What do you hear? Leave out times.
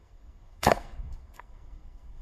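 Air pistol firing homemade .177 (4.5 mm) darts.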